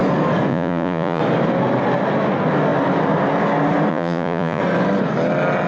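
A pack of 2-litre banger race cars' engines revving hard together, the pitches of several engines rising and falling as the cars accelerate and jostle in close contact.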